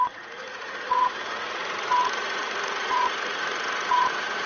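Film-leader countdown beeps: a short, high, steady beep once a second, five times, over a hiss that slowly grows louder.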